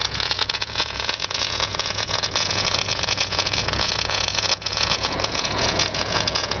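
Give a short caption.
Portable EDM broken-bolt remover running steadily: a continuous whirring, hissing machine noise with a low steady hum and a fine crackle of clicks throughout.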